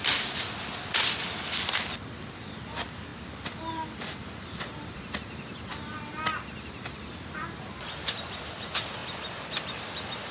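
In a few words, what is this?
impacts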